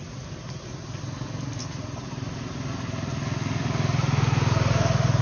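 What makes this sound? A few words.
vehicle engine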